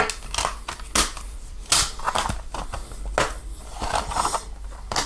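Clear plastic Blu-ray cases being handled: a series of sharp plastic clicks and knocks, the loudest about two seconds in, with light rustling between them.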